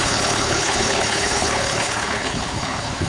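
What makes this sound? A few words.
diesel engine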